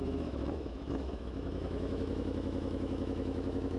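Yamaha R1's crossplane inline-four running steadily at low revs, with a couple of short knocks about a second in.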